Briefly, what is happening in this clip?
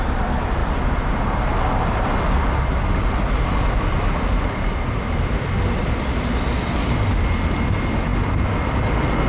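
City street traffic: motor vehicles passing with a steady low rumble, broken by a few brief knocks.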